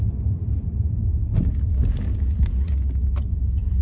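Steady low rumble of a car on the move, heard from inside the cabin, with a brief rush of noise and a few faint clicks around the middle.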